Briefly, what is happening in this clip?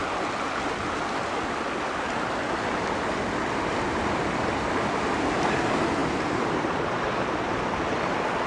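Flash-flood water rushing and splashing down boulders in a normally dry stream bed.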